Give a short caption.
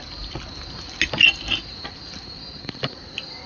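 Scattered sharp clinks and taps of cutlery against dishes, in a few small clusters, over a steady high trill of crickets.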